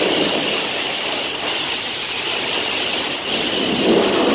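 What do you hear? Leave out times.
Pressure washer spraying a high-pressure jet of water against a semi truck's wheel and cab.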